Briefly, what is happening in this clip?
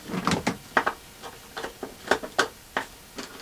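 Metal ring lugs on battery cables clicking and tapping as they are handled and fitted onto a positive bus bar stud.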